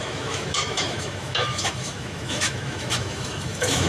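A few sharp metallic clicks and taps, unevenly spaced, as a hand tool knocks against the muffler's mounting hardware and the exhaust pipe under the car. Some of them ring briefly.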